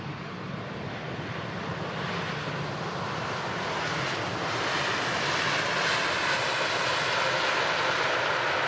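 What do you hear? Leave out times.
Airliner coming in to land, its engine noise growing steadily louder as it approaches.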